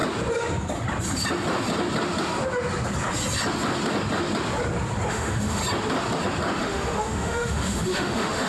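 Freight train of covered hopper grain cars rolling past close by: a steady rumble of steel wheels on the rails with clattering and occasional brief clicks.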